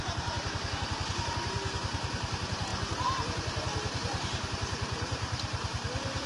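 A small engine idling steadily, a fast regular low throb.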